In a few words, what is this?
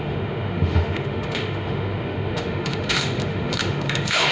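plastic wrapper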